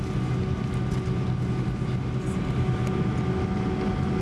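Jet engines of an Airbus A319 running steadily, heard inside the passenger cabin: a continuous low drone with steady whining tones over it.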